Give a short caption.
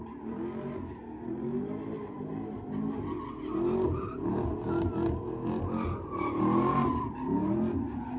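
Car doing donuts.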